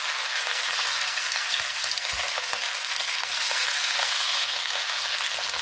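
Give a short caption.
Seasoned fish pieces sizzling in hot oil in a frying pan. The sizzle starts suddenly as the first piece goes in and keeps going steadily as more are added.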